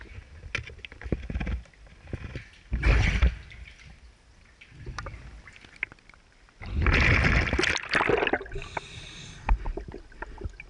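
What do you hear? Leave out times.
Underwater sound of a scuba diver's breathing in a flooded cave.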